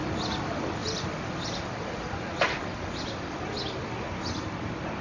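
Footsteps on a city sidewalk at a steady walking pace, about one and a half steps a second, over a constant background of street noise; one sharp click about two and a half seconds in.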